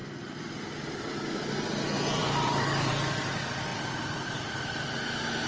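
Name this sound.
motor vehicle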